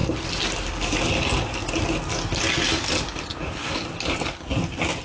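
Cardboard jigsaw puzzle pieces clicking and sliding against each other and the tabletop as hands spread and sort them: an irregular patter of many small clicks.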